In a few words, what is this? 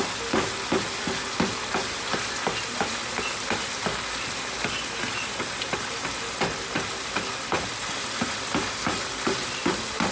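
frying meat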